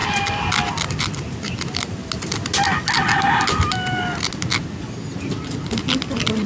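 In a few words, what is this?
needle on eggshell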